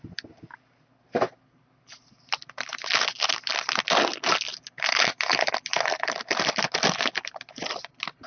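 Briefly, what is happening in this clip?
Plastic shrink-wrap on a sealed hockey card box being slit and torn off: a run of sharp crackles and tearing sounds.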